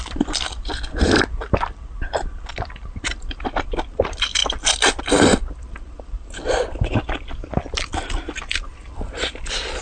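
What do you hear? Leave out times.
Close-miked biting and chewing of a crispy-crusted stuffed bun: repeated irregular crunches with wet mouth sounds.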